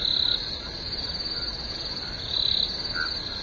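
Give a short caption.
Night chorus of frogs and insects: a steady high trill.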